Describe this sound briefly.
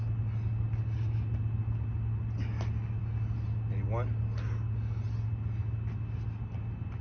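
Burpee reps on a mat over concrete.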